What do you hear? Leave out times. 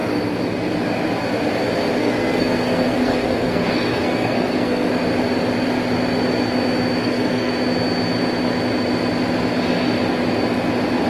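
Steady machine hum of a powered-up Daewoo DMV-500 CNC vertical machining center, a constant low tone with a thin high whine over it.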